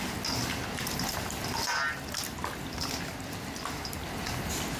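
Hands squelching and turning chunks of raw beef in a wet marinade in a stainless steel bowl, with irregular short wet smacks and clicks.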